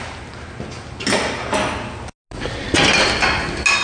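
Steel hand tools and suspension parts clinking and clattering in a few short bursts, with a brief ringing to some of the hits and a moment of dead silence just past the middle.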